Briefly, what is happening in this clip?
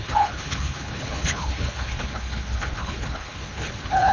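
A rhesus macaque eats watermelon.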